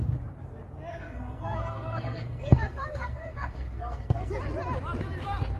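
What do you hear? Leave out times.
Players' voices calling and shouting across an open football pitch during play, with a few sharp thuds from the ball being kicked.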